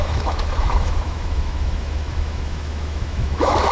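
Wind rumbling on the microphone over faint lapping water, then near the end a rushing splash of water as a person standing chest-deep starts to move.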